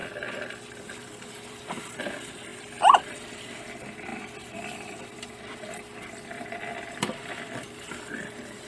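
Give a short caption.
Water from a kitchen sink's pull-out sprayer running through dreadlocks and splashing into a metal sink.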